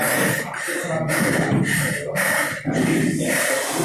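Heavy, rapid breathing from hard exertion: a quick run of short, noisy breaths, just under two a second.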